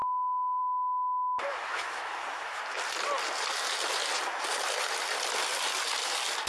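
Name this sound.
censor beep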